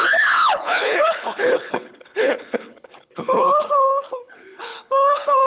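A young man's shout that rises and falls in pitch, then breathless, wheezing laughter, 'heuheuheu', with two longer held cries near the middle and end.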